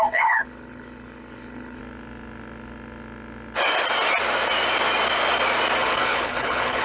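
SBox Ghost Scanner spirit box sweeping the radio band: a steady hiss of radio static sets in about three and a half seconds in. Just under half a second in there is a brief voice, like the device's spoken prompt.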